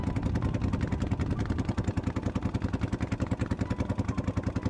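A small engine running steadily at a fast, even beat.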